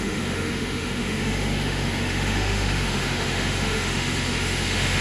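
Mahindra Bolero pickup's diesel engine running at low revs as the truck crawls up a muddy, rutted track, a steady low hum that grows gradually louder as it approaches.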